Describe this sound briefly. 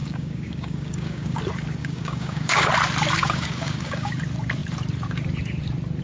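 Shallow water sloshing and splashing as someone wades through a flooded, weedy field.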